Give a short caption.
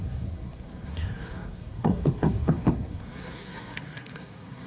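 A few sharp, light knocks and clicks.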